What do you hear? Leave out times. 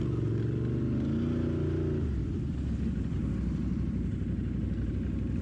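ATV engine running close to the microphone, revving up and down a few times.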